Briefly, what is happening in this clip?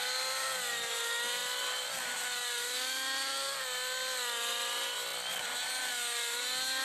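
Nitro glow engine of a Rave ENV 90 RC helicopter running hard in aerobatic flight, its high buzz wavering up and down in pitch as throttle and load keep changing.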